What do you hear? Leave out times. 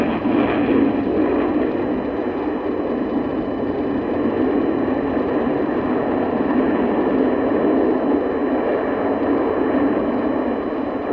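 Loud, steady jet noise from a Sukhoi Su-30 fighter's twin turbofan engines in flight.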